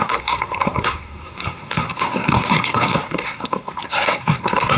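Kraft paper bags crinkling and rustling as they are handled: a run of short, irregular crackles.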